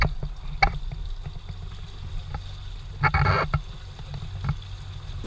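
Low steady rumble of water with a few sharp knocks and a brief splash-like rush about three seconds in.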